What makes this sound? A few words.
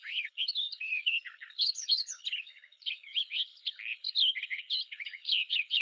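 bird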